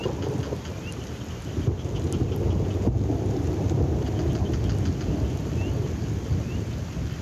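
Heavy rain pouring down under a low, rolling rumble of thunder that swells about two seconds in and slowly eases off.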